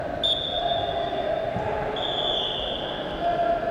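Two blasts of a wrestling referee's whistle restarting the bout, each about a second long, on one steady high pitch.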